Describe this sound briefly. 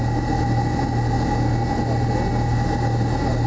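McDonnell Douglas MD-83's rear-mounted Pratt & Whitney JT8D turbofans heard inside the cabin at low power as the airliner taxis: a steady deep drone with a constant mid whine and a thin high whistle over it.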